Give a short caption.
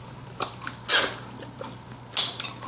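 Snow crab leg shells being cracked and pulled apart by hand.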